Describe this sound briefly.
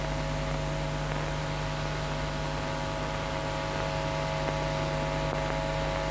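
Steady electrical hum with a few fixed tones over faint hiss, the background hum of an old film soundtrack, with a single click late on.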